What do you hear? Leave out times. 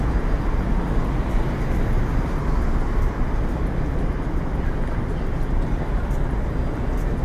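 Busy city street noise: road traffic running steadily.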